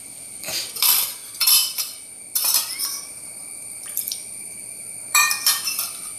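Sharp metallic clinks and knocks of a utensil against a steel pot of boiling milk kashaya. There are three in the first three seconds and two close together near the end, over the soft sound of the liquid boiling.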